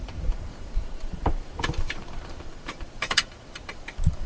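Scattered light clicks and taps from wiring and connectors being handled in a jet ski's engine bay, with a louder low thump about four seconds in.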